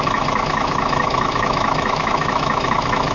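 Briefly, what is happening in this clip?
Scania R500 truck's diesel engine idling steadily, heard close up.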